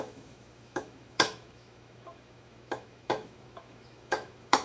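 Glass beer bottles knocking together in a run of sharp clinks, about two a second and unevenly spaced, as one bottle is used as a lever to pry the crown cap off another. The loudest clink comes about one and a half seconds in.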